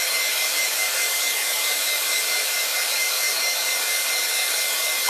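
Handheld hair dryer running steadily: a constant rush of air with a thin high whine through it.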